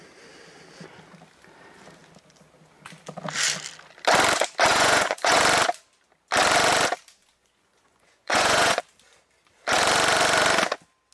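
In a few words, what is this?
airsoft gun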